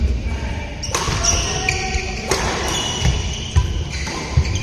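Badminton doubles rally: sharp racket hits on the shuttlecock, a few seconds apart, with players' shoes squeaking and thudding on the court mat.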